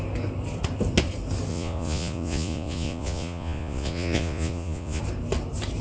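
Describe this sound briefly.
Hands kneading and patting a soft yeast dough ball against a countertop: a quiet, irregular run of short pats and slaps.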